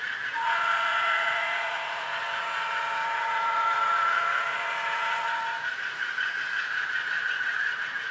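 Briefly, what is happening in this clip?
HO scale GE U25C model's TCS WOWsound decoder playing diesel locomotive engine sound through its small speaker. Over it, a multi-chime air horn sounds four blasts, long, long, short, long: the grade-crossing signal.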